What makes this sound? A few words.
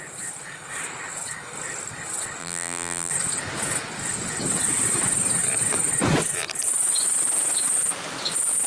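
insects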